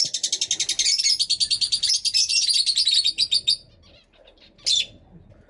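Pet parrots screeching in a fast run of sharp, high calls for about four seconds, then one short call near the end. They are making a lot of noise.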